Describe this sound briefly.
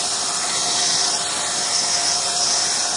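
Large sawmill band saw ripping lengthwise through a long wooden log: a steady, loud hiss of the blade in the wood with a steady hum underneath.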